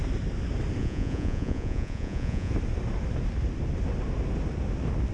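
Wind buffeting the microphone: a loud, steady rumbling rush that swells and dips slightly.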